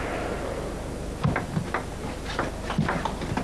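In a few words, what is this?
applause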